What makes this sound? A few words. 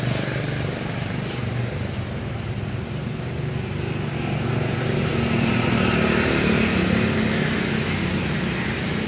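vehicle engine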